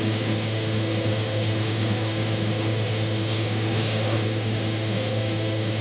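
Steady hiss with a low, constant hum: workshop room tone, with no distinct tool or handling sounds standing out.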